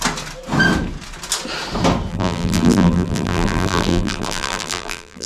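Rubber drain hose of a washing machine rubbing and scraping as hands twist and push it back onto its fitting at the drain pump, with a short squeak about half a second in.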